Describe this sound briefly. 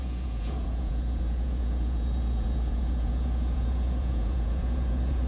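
Truck-mounted borewell drilling rig running steadily, its engine and air compressor giving a heavy, low drone.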